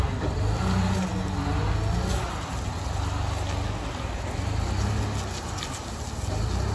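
Caterpillar 972K wheel loader's six-cylinder Cat C9.3 diesel engine running steadily as the loader drives forward, its note shifting up and down a little.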